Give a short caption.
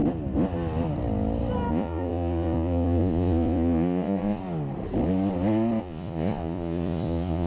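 Motocross bike engine heard from on board, revving hard and dropping off again and again as the rider works the throttle and gears, with another dirt bike's engine close by.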